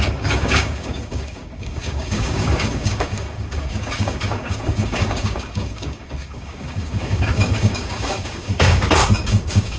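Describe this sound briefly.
A room rattling in strong earthquake shaking.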